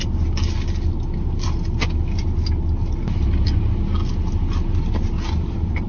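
Eating sounds: chewing, with scattered light clicks and ticks of wooden chopsticks picking in a cardboard pizza box, over a steady low hum inside the car.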